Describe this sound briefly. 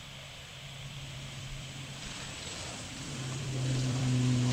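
ATR 72-500 turboprop at takeoff power on its takeoff roll.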